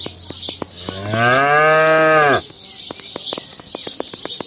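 A cow moos once: a long, low call that swells and rises in pitch about a second in, then stops abruptly after about two and a half seconds. Scattered light clicks and faint high bird chirping are heard behind it.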